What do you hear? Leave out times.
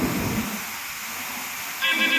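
The scissor lift's hydraulic power-pack motor hums.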